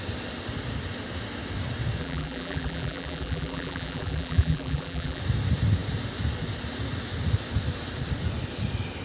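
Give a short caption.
Glassworking torch flame running with a steady low rush and hiss.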